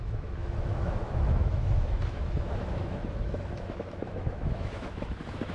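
Wind buffeting the microphone of a GoPro while snowboarding downhill, with the steady hiss of the board sliding over packed snow. The low rumble swells about a second in and eases after a couple of seconds.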